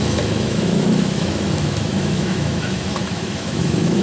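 A motor vehicle engine running steadily with a low hum, easing off a little about three seconds in and picking up again.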